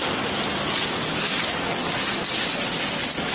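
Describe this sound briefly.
Dry fallen leaves rustling and crunching under a small child's footsteps, with a few louder crunches, over a steady rushing background noise.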